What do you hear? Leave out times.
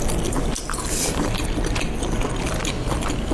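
A person biting and chewing soft dumplings close to the microphone.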